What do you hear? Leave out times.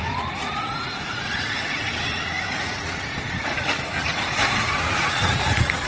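Radio-controlled cars racing on a dirt track: their motors whine in thin high tones that rise and fall in pitch as the cars speed up and slow through the turns, over a low rumble.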